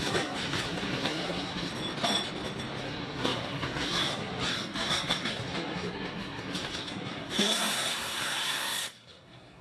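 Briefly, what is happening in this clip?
Steady clattering noise of factory machinery in a bearing-ring production line.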